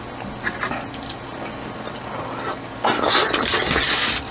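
A person chewing food with mouth noises: faint for the first three seconds, then louder for about a second and a half.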